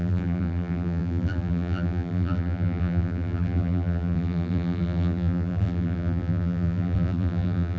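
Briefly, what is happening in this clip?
Steady low engine rumble of vehicles.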